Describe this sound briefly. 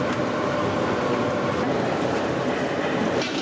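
Battered fish pieces deep-frying in a large kadai of hot oil, the oil sizzling in a steady, dense hiss.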